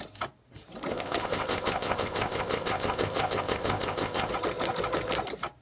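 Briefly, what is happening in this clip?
Domestic sewing machine stitching felt letters onto thin fabric.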